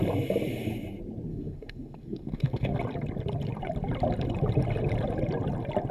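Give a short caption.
Scuba regulator breathing heard underwater.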